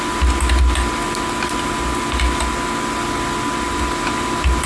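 Computer keyboard keys tapped in three short clusters, about half a second, two and a half seconds and four and a half seconds in. Each cluster comes with a dull low thump.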